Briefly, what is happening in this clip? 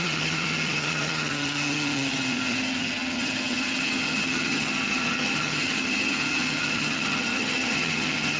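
Pit bike's small single-cylinder engine running hard on a track, its pitch climbing and falling with the throttle through the corners, with several sudden drops in pitch along the way. A steady high whine sits over it.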